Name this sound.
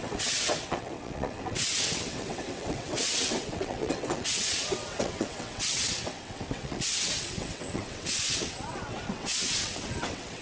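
steam locomotive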